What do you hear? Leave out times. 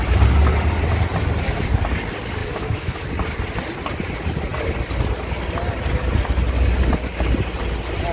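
Wind buffeting the microphone over the low rumble of street traffic.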